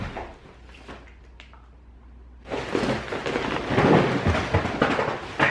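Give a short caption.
A few soft knocks of cardboard snack boxes.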